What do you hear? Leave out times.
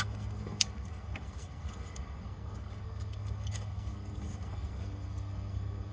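Electrical tape being unrolled and wrapped around a live battery cable's ring terminal, with scattered clicks and crackles of the tape and metal lug.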